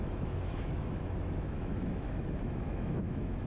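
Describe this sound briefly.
Motorcycle being ridden at low speed.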